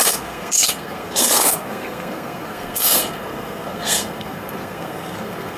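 Noodles being slurped in a string of sharp, noisy sucks. The loudest come in the first two seconds, with smaller slurps about three and four seconds in.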